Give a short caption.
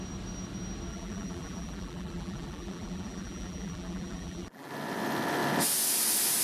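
CNC milling machine running a 90° shoulder-milling face cutter through AISI 4340 steel.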